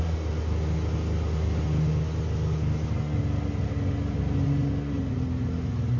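1997 Sea-Doo GTX personal watercraft's two-stroke engine running at low speed, puttering along with a slightly wavering note that drops off near the end. The craft cannot get up on plane because river debris is clogging the intake grate.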